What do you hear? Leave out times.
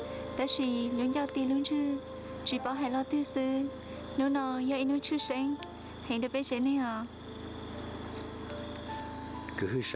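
Crickets chirring steadily, one unbroken high trill running under the voices.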